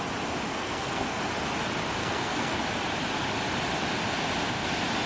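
Water pouring over the overflow spillway of a hydro dam and crashing onto the rocks below, a loud, steady rush.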